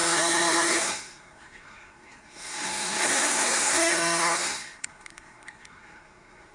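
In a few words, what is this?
drill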